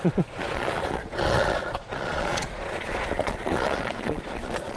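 Mountain bike rolling over a rough dirt trail: steady tyre noise with irregular knocks and rattles from the bike over bumps.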